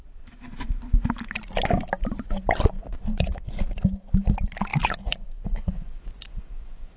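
Water splashing and gurgling as a camera is plunged into a swimming pool, a dense run of splashes in the middle that calms near the end as the sound turns muffled underwater.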